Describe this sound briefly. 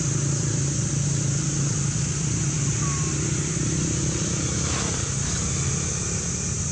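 Steady outdoor background: a continuous low motor hum like passing road traffic, with a constant high-pitched drone above it.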